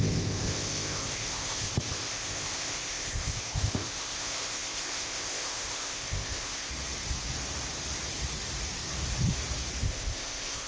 Soundscapes > Nature
STORM-Samsung Galaxy Smartphone, MCU Thunder, Booms, Rumbles, Heavy Rain Nicholas Judy TDC
Thunderstorm with booming and rumble, distant heavy rain.
boom, distant, heavy, Phone-recording, rain, rumble, thunder, thunderstorm